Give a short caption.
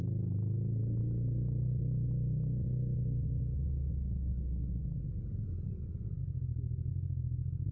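Yamaha MT-07's 689 cc parallel-twin engine pulling a motorcycle along at low speed in first gear, the throttle opened and eased off by turns.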